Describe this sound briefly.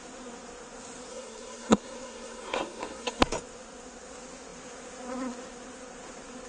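Honey bees humming steadily from an open hive, with a few sharp wooden knocks as a frame of comb is handled over the hive.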